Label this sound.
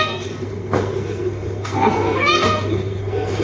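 cat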